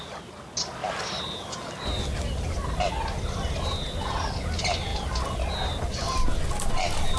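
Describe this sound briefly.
Farmyard birds calling.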